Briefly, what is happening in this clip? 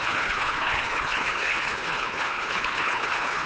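A flute orchestra's final chord rings out and dies away.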